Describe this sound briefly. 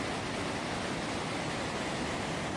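Låtefossen, a twin waterfall in heavy flow, with a steady, dense rush of falling water that stays even throughout.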